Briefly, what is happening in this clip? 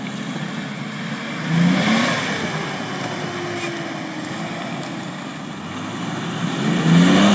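Ford Explorer's engine revving as it spins around a churned dirt field.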